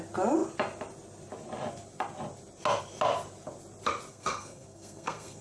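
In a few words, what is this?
knife on dish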